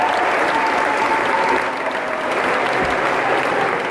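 Steady applause from a large group of girls clapping their hands.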